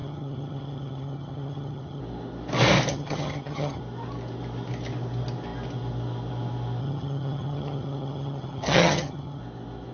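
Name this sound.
sewing machine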